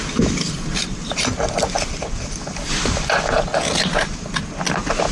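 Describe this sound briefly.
Scattered light metallic clinks and clicks of tools and engine parts being handled.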